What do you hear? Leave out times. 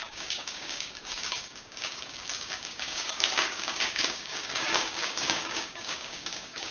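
Plastic packaging bag crinkling and crackling as it is worked open by hand and a folded fabric flag is pulled out.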